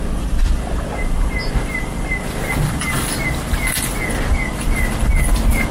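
A small creature's short high chirp, repeated at an even pace about two and a half times a second, over faint footsteps on stone steps.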